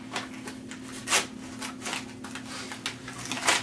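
Wrapping paper being torn and crumpled by hand in short, irregular rips and crackles, with one louder rip about a second in.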